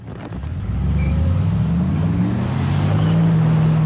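A car accelerating hard on loose dirt: the engine revs up from about a second in and holds high and steady, while the spinning tyres spray dirt and gravel.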